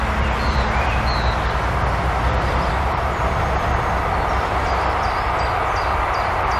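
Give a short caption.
Electric locomotive hauling a freight train as it approaches on the line.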